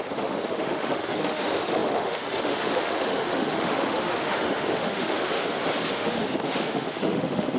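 Boeing 767-300ER's two GE CF6-80C2B2 turbofan engines at approach power passing low overhead on landing: a loud, steady jet rumble with the fans' high whine singing over it.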